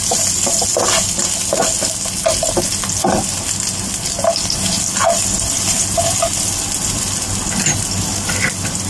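Sliced onions and garlic sautéing in hot oil in a stainless pan: a steady sizzle with the spatula scraping and clicking against the pan as it stirs, a few sharper scrapes along the way.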